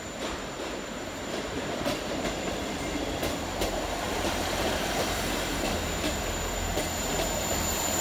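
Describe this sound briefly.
Diesel multiple-unit trains running through a station: a steady low engine and wheel rumble throughout.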